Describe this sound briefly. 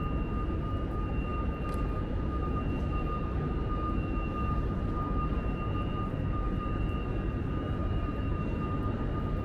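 Railway station concourse ambience: a steady low rumble with two constant high-pitched whines running over it.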